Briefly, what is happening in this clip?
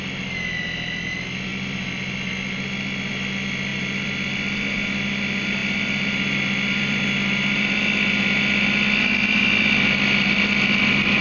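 Snow Joe corded electric snow thrower running as it throws snow, a steady high motor whine over a low hum.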